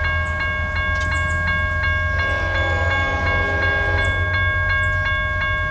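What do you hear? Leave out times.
A grade-crossing warning bell rings steadily as the gates come down.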